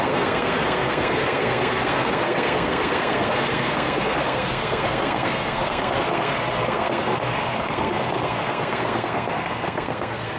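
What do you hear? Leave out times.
Long freight train of container flatcars rolling past, wheels clattering steadily over the rail joints.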